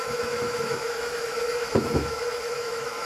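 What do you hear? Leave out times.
Electric stand mixer running at a steady speed with a constant motor whine while it beats cake batter in its steel bowl.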